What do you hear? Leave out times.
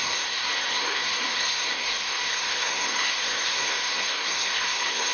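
Handheld electric drill spinning a homemade sanding attachment, sandpaper on a small wooden block on a bolt, against the inside of a charango's wooden body: a steady motor whine over the rasp of sanding.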